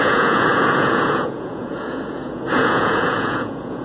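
Two long puffs of breath blown out close to the microphone, the first about a second and a half long, the second about a second.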